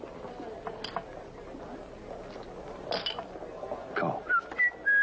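A man whistling a few held notes of a tune, starting about four seconds in, over faint room noise with a few soft knocks.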